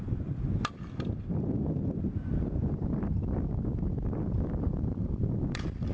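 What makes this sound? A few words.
softball bat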